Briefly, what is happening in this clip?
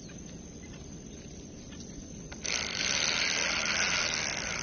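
Fishing reel being cranked to retrieve a lure.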